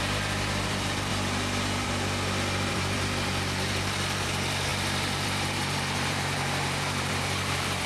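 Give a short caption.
Kawasaki Versys 1000's inline-four engine idling steadily.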